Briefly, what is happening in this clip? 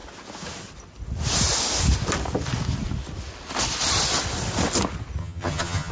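Heavy canvas tent bags being dragged and shifted across a pickup's metal checker-plate bed: fabric rustling in two longer stretches, with a few sharp knocks and thumps.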